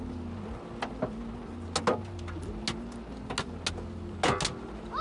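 Large hailstones striking the car's roof and body, heard from inside the cabin: irregular sharp knocks over a steady hum of the engine and windscreen wipers, with two loud hits close together near the end.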